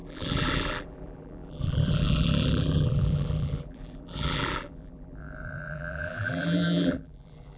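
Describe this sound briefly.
A brown bear growling and roaring in several harsh bursts.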